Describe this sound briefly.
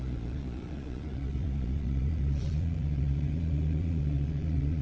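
Car engine and tyres heard from inside the cabin while driving on a wet road: a steady engine hum over road noise, with the engine note stepping down and back up a few times.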